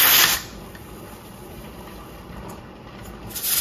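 Steam hissing from the vent pipe of an All American pressure canner, cut off abruptly about half a second in as the 10-pound pressure-regulator weight is set on the vent. It stays quiet until near the end, when the hiss comes back with rattling as the weight jiggles at 10 pounds of pressure.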